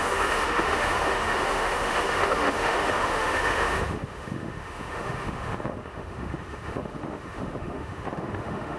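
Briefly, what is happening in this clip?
Wind rushing over the microphone while skiboards slide and scrape over groomed snow on the way down the slope.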